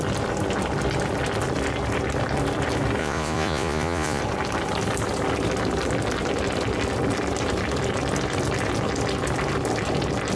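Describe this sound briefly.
Vegetables and mince sizzling in a frying pan.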